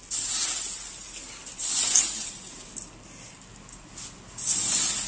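Dry puffed rice rustling and crunching as a hand squeezes and mixes it with crumbled aloo chop in a steel bowl, swelling in several bursts.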